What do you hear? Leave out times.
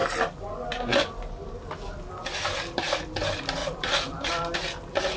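A plastic scoop knocking and scraping against a metal cooking pot as dry rice is tipped into a pot of broth.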